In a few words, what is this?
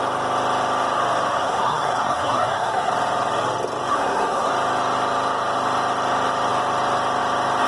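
mower engine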